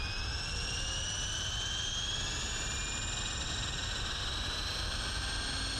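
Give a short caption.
Align T-Rex 550E electric RC helicopter spooling up.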